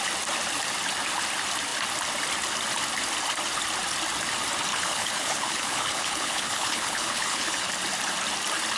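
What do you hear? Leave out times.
Running water trickling steadily in a backyard pond, with small drips and splashes scattered through it.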